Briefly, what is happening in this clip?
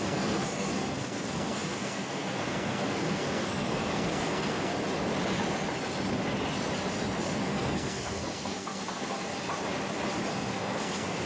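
Florida East Coast Railway double-stack intermodal freight train rolling past on a curve: a steady, loud rumble and clatter of steel wheels on rail, with some high wheel squeal.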